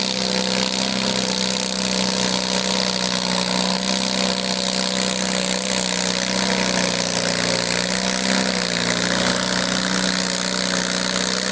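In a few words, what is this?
garden tractor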